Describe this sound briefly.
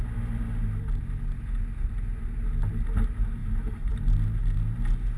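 Nissan 200SX engine revving hard while the car is driven on snow, its pitch rising and falling again and again.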